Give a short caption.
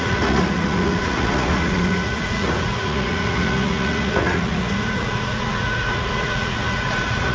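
Demolition excavator's diesel engine and hydraulics running steadily, a constant hum with a steady whine, as its crusher jaws work the concrete of the building, with a few faint knocks of breaking concrete.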